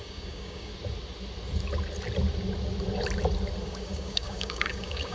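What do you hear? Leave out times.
Kayak paddling on calm water.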